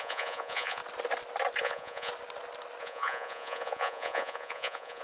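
Sulcata tortoise making faint, irregular clicks and taps, about one or two a second and uneven in loudness.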